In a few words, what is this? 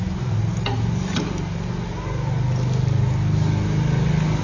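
ladle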